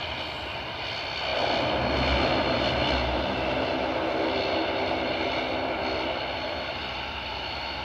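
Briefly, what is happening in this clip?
Bombardier Dash 8 Q400 turboprop engines running as it lines up for takeoff, a steady hum with several held tones.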